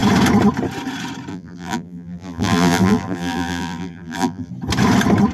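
An old outboard motor being pull-started with the choke out: three pulls on the recoil starter, about two and a half seconds apart, each spinning the engine over briefly without it catching. A short click follows each pull as the cord rewinds. The engine will not fire.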